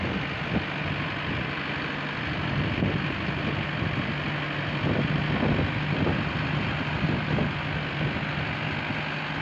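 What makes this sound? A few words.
tractor engine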